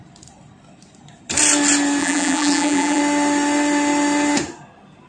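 Weller WR3M station's vacuum pump running while the DSX 80 desoldering iron's button is held to suck solder from a board joint: a steady hum with a hiss of drawn air, starting about a second in and cutting off sharply about three seconds later.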